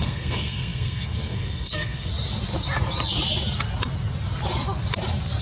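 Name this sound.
monkey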